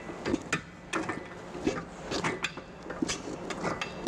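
Michelin Road 5 sport-bike tire being pushed by hand over the rim of a 17-inch motorcycle wheel on a tire changer, making a string of irregular knocks and thumps, several a second, as the first bead is worked on.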